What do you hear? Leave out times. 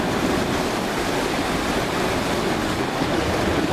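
Ocean surf washing and breaking against rocks: a steady, even rush of water.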